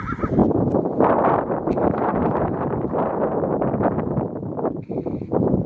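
Burro braying: a short wavering note, then a long pulsing call lasting about four seconds.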